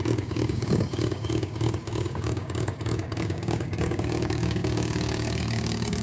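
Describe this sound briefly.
A P-51 Mustang's Packard Merlin V12 engine running on the ground at low power.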